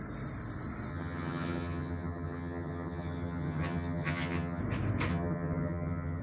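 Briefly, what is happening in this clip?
Steady low rumble inside a railway passenger coach, growing louder, with a string of sharp clicks and knocks as a compartment door and its latch are handled.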